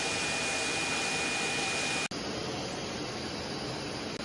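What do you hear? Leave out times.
Steady machinery noise of a running plastic spiral-hose extrusion line.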